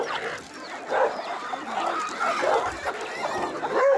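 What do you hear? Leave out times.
A flock of hens and roosters clucking and chattering continuously as they crowd in to feed, many calls overlapping.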